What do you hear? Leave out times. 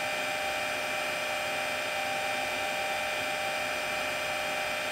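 Bachmann Class 37 model locomotive's DCC sound decoder (SWD Class 37 sound file) playing the idle of the Class 37's English Electric diesel through its small EM2 speaker: a steady, quiet hum with a high, unwavering whine.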